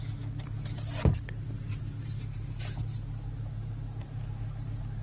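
Steady low hum inside a car's cabin, with a single sharp click about a second in.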